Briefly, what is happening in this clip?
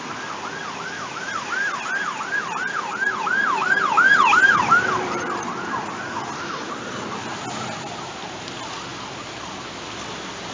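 An emergency vehicle's siren in a fast yelp.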